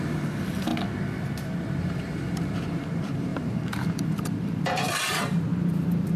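Metal being handled: a few light clicks, then a brief loud metallic rattle about four and a half seconds in, over a steady low hum.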